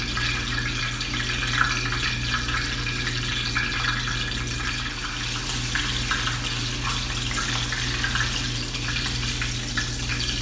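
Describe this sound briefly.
Marinated milkfish (bangus) deep-frying in hot oil in a frying pan: a steady sizzle full of crackling and popping.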